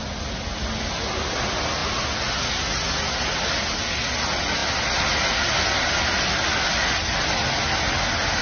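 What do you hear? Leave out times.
Touchless automatic car wash gantry's high-pressure nozzles spraying water over a car.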